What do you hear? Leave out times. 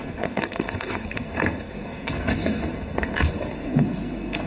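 Snooker broadcast heard through a Bose Smart Soundbar 500: a few sharp, separate clicks of cue and balls striking on the table.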